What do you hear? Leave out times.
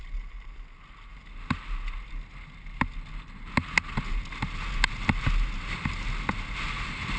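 Mountain bike descending a dirt and gravel downhill trail, heard from a camera on the rider: wind rumbling on the microphone with tyres crunching over the ground.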